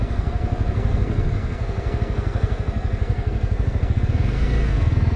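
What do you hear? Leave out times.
Honda CB300R's single-cylinder engine running while riding, with a steady engine hum.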